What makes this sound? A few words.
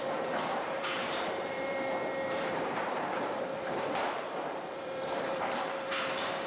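sawmill machinery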